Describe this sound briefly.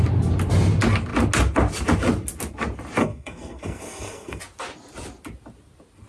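Plastic slot-car track sections being handled and fitted together: a run of irregular clicks and clacks.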